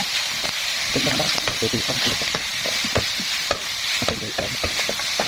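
Eel pieces, chili and greens sizzling in a hot metal pan, stir-fried with a metal ladle: a steady sizzle under frequent short scrapes and knocks of the ladle against the pan.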